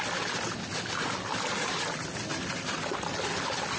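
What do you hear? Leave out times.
A wet, gritty sand block crumbling in the hands into a basin of water: continuous crunching and grinding, with grains and chunks falling and splashing into the water.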